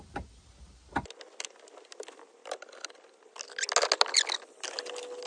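Small plastic clicks, taps and scrapes as hands work the glove-box parts of a car dashboard, with a burst of quick clicks and squeaky plastic creaks about four seconds in.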